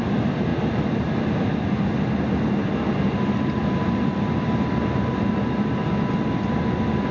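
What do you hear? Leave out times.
Steady cabin noise of an Embraer E175 airliner in flight: the drone of its two CF34 turbofans and the rush of air, with no breaks.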